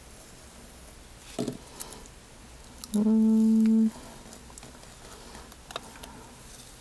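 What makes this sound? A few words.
scissors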